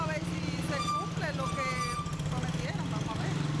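A motorcycle engine idling close by, a steady low throb, under the overlapping voices of people on the street.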